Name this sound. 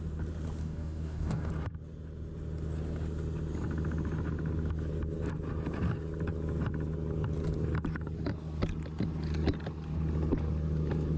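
boat engine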